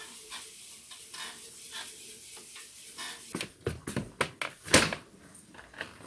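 Footsteps and knocks on a wooden floor as a person in sneakers walks, the loudest thud about four and a half seconds in; before that, only faint light ticking.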